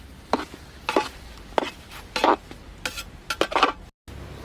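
Metal spoon scraping and knocking against the sides and bottom of a large metal pot while mixing thick mashed-potato filling, about six or seven strokes.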